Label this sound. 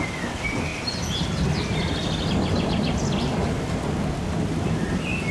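thunderstorm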